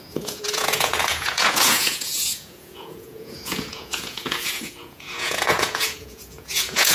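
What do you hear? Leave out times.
Glossy magazine pages being turned by hand.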